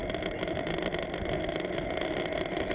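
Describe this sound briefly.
Steady wind and rolling noise on a bicycle-mounted camera's microphone while riding.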